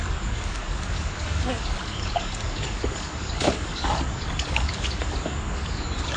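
Steady low wind rumble on the microphone, with a few short splashes and knocks near the middle as a hooked fish thrashes at the water's surface.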